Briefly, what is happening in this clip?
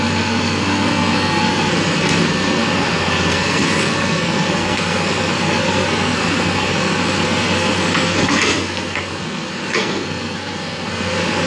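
Komatsu crawler excavator's diesel engine running steadily while the machine digs a ditch.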